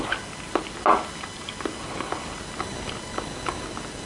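Close-up mouth sounds of chewing: a scatter of small soft clicks, with one sharper, louder click about a second in.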